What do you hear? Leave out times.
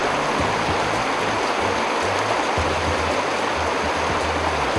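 Small moorland stream running steadily over rocks, with a low rumble that comes and goes beneath it.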